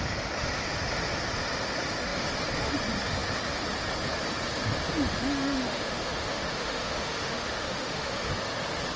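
Stream water rushing steadily along a mountain brook. A short, faint, low hooting call is heard about five seconds in.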